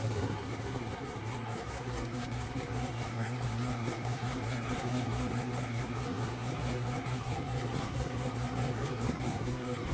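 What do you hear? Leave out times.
Hennessey Venom F5's twin-turbo V8 idling with a steady low rumble.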